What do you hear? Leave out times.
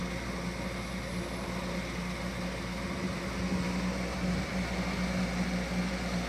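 Bobcat E10Z mini excavator's diesel engine running steadily while the machine works its boom, bucket and tracks.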